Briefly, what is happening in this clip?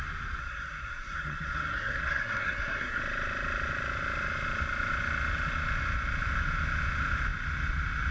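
BMW F650GS motorcycle engine running under way, heard over wind and road rumble.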